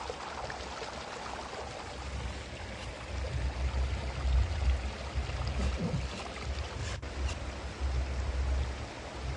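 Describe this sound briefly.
Steady rushing background noise, with faint rustles and clicks of a crochet hook drawing polyester yarn through stitches and low bumps of handling in the latter part.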